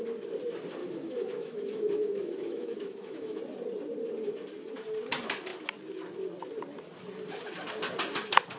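Domestic pigeons cooing continuously in a low warbling murmur, with a few sharp clicks and knocks about halfway through and a louder scatter of them near the end.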